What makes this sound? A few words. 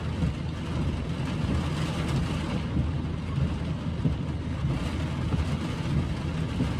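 rain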